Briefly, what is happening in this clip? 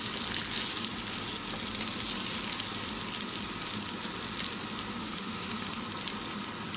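Asparagus spears sautéing in a little oil in a frying pan: a steady sizzle.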